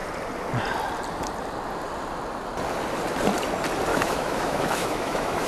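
Stream water flowing steadily, an even rush of the current, which breaks off abruptly near the end.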